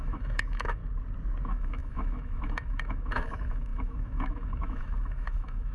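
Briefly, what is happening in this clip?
A bikejoring bike rolling fast along a forest track behind a running dog: a steady rumble of wind buffeting the bike-mounted camera's microphone and of tyre noise, with scattered sharp clicks and rattles from the bike.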